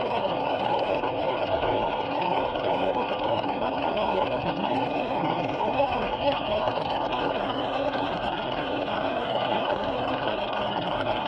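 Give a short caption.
Manure spreader's prototype twin-disc spinner attachment running steadily, its two steel discs spinning empty, giving a constant mechanical hum with a steady whine over it.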